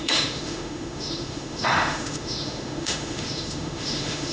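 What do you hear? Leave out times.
A metal spoon clinking against a bowl now and then as fish pieces are turned in beaten egg white, with a handful of sharp clinks in two clusters, over a faint steady hum.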